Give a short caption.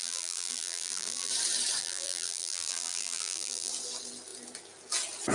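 Boiled Chinese noodles dropped into hot sesame oil in a wok sizzle at once.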